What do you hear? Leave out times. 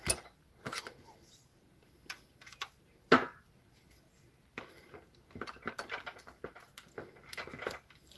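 Scattered clicks, knocks and small rattles of the plastic housing and metal parts of a cordless SDS hammer drill being handled and pulled apart.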